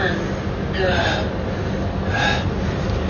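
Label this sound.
breathing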